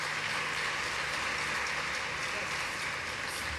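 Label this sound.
applause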